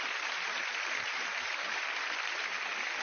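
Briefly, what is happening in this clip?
Studio audience applauding: a few scattered claps.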